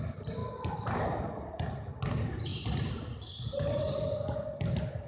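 Basketballs bouncing on a hardwood gym floor, a string of thuds at irregular intervals, with short high squeaks of sneakers on the floor.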